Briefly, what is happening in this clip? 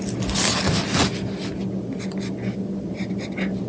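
Pencil scratching on a paper plate in short drawing strokes.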